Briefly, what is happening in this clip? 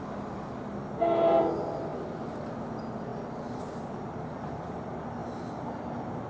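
Locomotive air horn sounding the grade-crossing signal as a train approaches.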